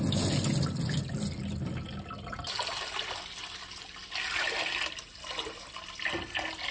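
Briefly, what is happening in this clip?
Fermented malt water for sikhye poured in a thick stream into a large stainless steel pot, gushing and splashing.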